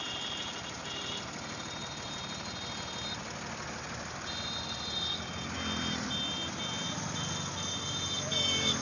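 Diesel engine of a Tata tanker truck idling steadily, with a high-pitched beeping that turns into regular short pulses about halfway through.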